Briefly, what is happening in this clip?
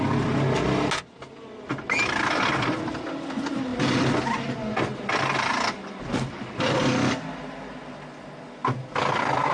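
Pit stop of an Audi R18 heard from inside its cockpit.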